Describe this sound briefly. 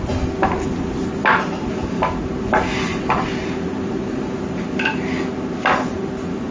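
Irregular knocks and clatter of a wooden rolling pin against a wooden board as a child rolls roti dough on a hard floor.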